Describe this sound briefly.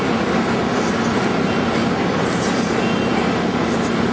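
Car engine drone at motorway speed, with heavy road and wind noise.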